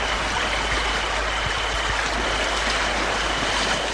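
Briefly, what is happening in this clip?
River water flowing over a shallow gravel bed.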